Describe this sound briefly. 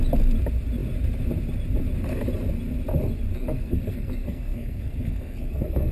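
Old Jeep driving slowly down a rutted, muddy trail: a muffled low rumble of the engine and drivetrain, with scattered knocks and rattles as the body jolts over the ruts.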